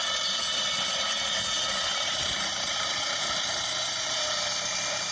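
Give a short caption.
Handheld electric core drill spinning a water-fed diamond core bit into a concrete curb: a steady, high whine of many tones.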